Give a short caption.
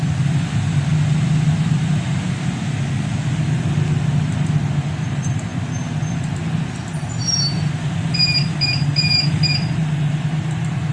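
Steady low background hum.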